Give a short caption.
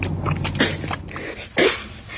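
A cat sucking milk from a baby bottle.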